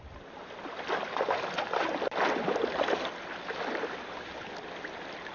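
Creek water splashing, busiest between about one and three seconds in, then settling into a steady rush of flowing water.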